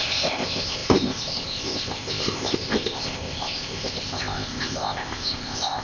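Chickens in a yard: a rapid, steady run of high peeping, with a few lower clucks. Two dull knocks come about one and three seconds in.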